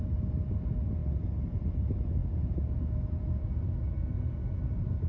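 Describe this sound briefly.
Combine harvester running steadily while harvesting barley and unloading grain through its auger into a trailer alongside, heard from inside the cab as a continuous low drone with a faint steady whine.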